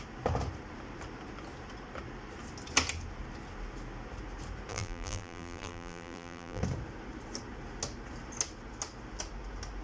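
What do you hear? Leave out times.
Irregular clicks and light knocks of plastic casing and metal parts being handled and fitted together as an HP 400 G2 all-in-one PC is closed up.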